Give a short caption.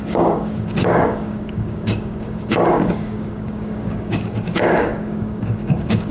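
Slicing raw potatoes into thick rounds with a TOPS XcEST Alpha survival knife.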